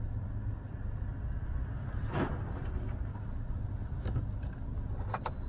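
Steady low rumble of car engines and traffic, with a short louder rush of noise nearly two and a half seconds in and a few sharp clicks near the end.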